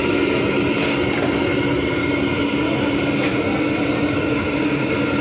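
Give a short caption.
Burner with a forced flame under a large kadhai of frying pooris, running steadily with a constant hum over a rushing noise.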